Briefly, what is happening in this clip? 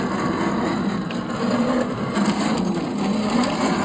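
Electric motor and drivetrain of a 1/10 scale RC crawler running as it drives over rough ground, making a low, wavering whine over a steady rumble.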